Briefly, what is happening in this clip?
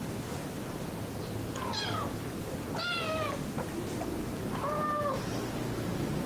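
Kitten meowing over and over: about nine short, high calls that rise and fall in pitch.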